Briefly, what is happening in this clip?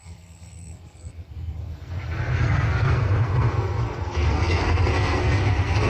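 Footsteps crunching through dry pasture grass as the phone is carried.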